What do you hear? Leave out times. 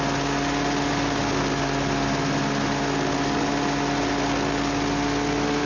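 Rotax 582UL liquid-cooled two-cylinder two-stroke engine running with its propeller turning.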